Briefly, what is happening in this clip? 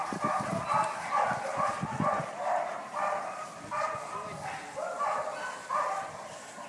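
A pack of dogs barking and yipping over and over.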